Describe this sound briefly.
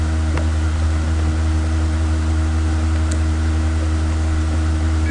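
Steady low electrical hum made of several pitched lines, the constant background noise of the recording, with a few faint knocks.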